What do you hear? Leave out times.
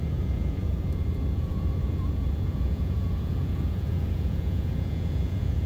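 Steady low rumble inside the cabin of an Embraer 190 airliner in flight, the hum of its General Electric CF34-10E turbofans mixed with airflow noise.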